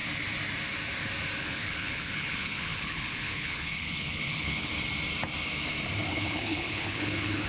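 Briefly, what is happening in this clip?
Sawmill band saw running and ripping a timber plank: a steady hiss with a high whine and a low hum.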